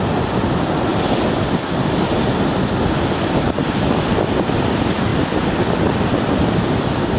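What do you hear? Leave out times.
Surf washing on a rocky shoreline with wind buffeting the microphone: a steady rushing noise with no clear breaks.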